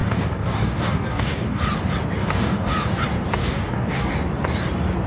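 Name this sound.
breathing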